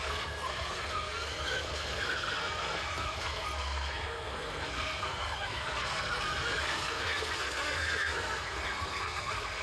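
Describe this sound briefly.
Radio-controlled dump truck's electric motor and gearbox whining as it crawls loaded over rough, muddy ground, the pitch wavering constantly up and down with the throttle.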